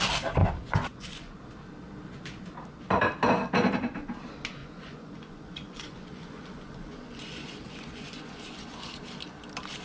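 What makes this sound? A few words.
kitchen utensils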